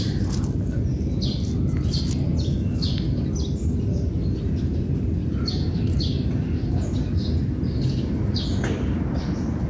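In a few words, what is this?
bird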